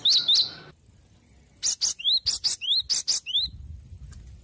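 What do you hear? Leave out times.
Cinereous tit (gelatik batu) singing.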